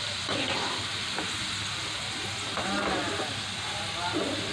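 Batter-coated cauliflower pieces deep-frying in hot oil, a steady sizzle, as a slotted metal spatula scoops the fried pieces out with a few light clicks against the pan.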